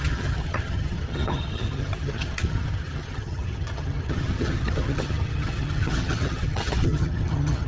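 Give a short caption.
Plastic food containers and their lids clicking and clattering as they are handled, over a steady low background rumble.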